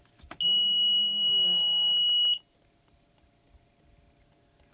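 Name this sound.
warning buzzer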